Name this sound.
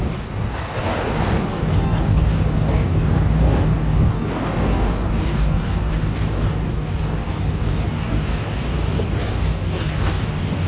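outboard motor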